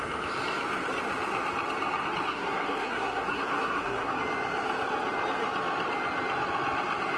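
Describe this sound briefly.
Steady mechanical din of radio-controlled scale construction machines working a dirt layout in a busy hall.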